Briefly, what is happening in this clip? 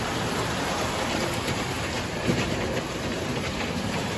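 Toy train running on metal track, a steady running noise with no pauses.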